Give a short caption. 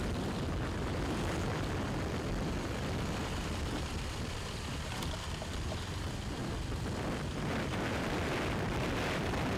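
Wind buffeting the microphone of a moving motorbike: a steady low rumble, with the bike's engine and road noise underneath.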